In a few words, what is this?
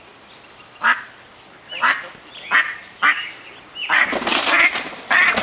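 duck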